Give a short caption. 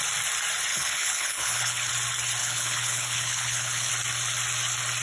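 Chicken drumsticks sizzling as they fry in a stainless steel pan, turned and stirred with wooden spatulas that scrape and knock against the pan.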